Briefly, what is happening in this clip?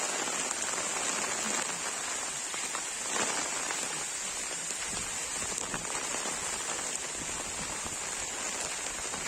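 Heavy monsoon rain falling steadily, hitting an umbrella held overhead and the wet ground around.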